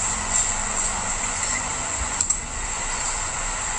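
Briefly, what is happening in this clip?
Steady background hiss and room noise, with a couple of faint clicks.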